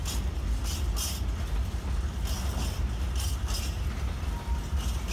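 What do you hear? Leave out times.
Freight train of ballast hopper wagons rolling past, a steady low rumble with repeated clicks and clatter of wheels over the rail joints.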